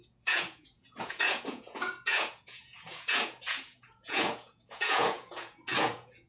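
A dozen or so short scraping strokes of a hand tool on a concrete surface, irregularly spaced at one to two a second.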